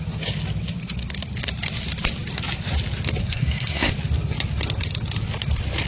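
Small wood campfire crackling, with irregular sharp pops of burning twigs, the loudest about two seconds in.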